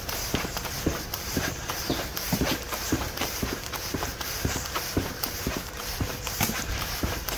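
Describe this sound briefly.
Footsteps walking steadily on a paved station platform.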